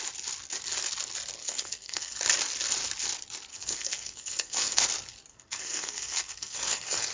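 Clear plastic packaging bag crinkling as it is handled and opened by hand, with a brief pause a little past halfway.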